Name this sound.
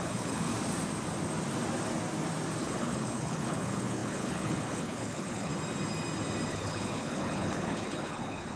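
tram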